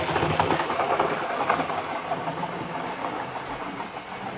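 Model railway locomotive's small electric motor whirring, its wheels clicking over the track, fading as it runs away.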